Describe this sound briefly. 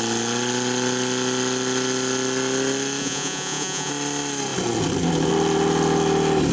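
Portable fire pump's engine running at high revs, pushing water through the attack hoses.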